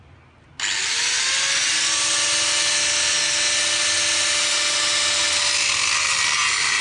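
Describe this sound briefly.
A few clinks as a metal pipe is handled.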